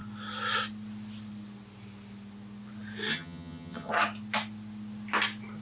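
Steady electric hum of a running potter's wheel, with a few short, sharp sounds a little past halfway, the loudest of them just before the end.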